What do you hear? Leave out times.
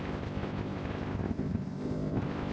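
Quadcopter's electric motors and propellers droning steadily, heard from a camera mounted on the aircraft, with a hum that wavers in pitch now and then. Wind noise on the microphone hisses underneath.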